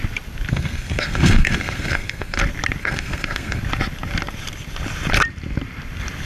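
Handling noise on a worn action camera: a gloved hand and sleeve knock and rub against it, with scattered clicks and scuffs from skis and poles. The loudest knock comes about five seconds in, followed by two sharp clicks and a brief gap of near silence.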